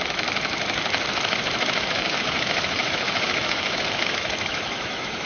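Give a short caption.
Homemade solenoid engine running fast: a rapid, even clicking as the solenoid pulls and its contacts make and break on every turn of the flywheel.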